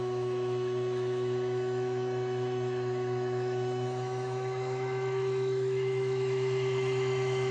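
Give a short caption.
DeWalt DW735 thickness planer, a 15-amp motor driving a three-knife cutterhead, running with a steady whine as a board is fed through.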